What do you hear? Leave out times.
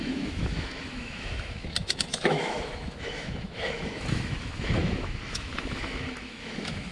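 Mountain bike rolling along dirt singletrack: tyre rumble over packed dirt and leaf litter with wind buffeting the camera microphone.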